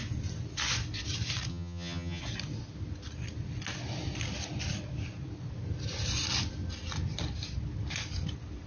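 Origami paper butterflies rustling and crinkling as a hand picks them up and sets them down on a table: short, scattered crackles and clicks, some longer rustles, over a steady low hum.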